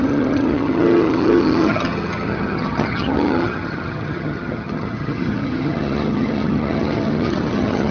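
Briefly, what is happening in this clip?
Ford Capri Turbo's engine heard loud from inside the cabin, revving up and dropping back again and again as the car accelerates and slows through a tight course.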